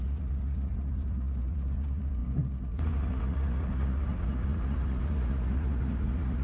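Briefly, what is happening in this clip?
Boat engine idling close by, a steady low rumble.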